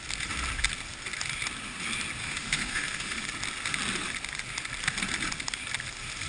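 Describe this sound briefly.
Dog sled runners sliding over packed snow: a steady hiss and low rumble with some wind on the microphone, and a few brief louder bumps.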